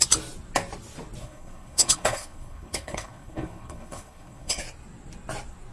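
Metal spoon scraping and knocking against a heavy-bottomed kadai while stirring grated pumpkin in ghee, in irregular strokes a few seconds apart and sometimes in quick pairs.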